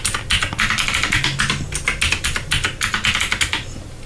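Rapid typing on a computer keyboard: a steady run of keystrokes, several a second.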